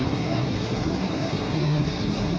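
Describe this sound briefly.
A passenger train rolling slowly past along a station platform.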